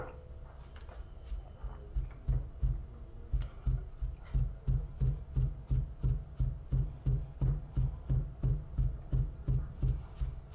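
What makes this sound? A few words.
carton tapping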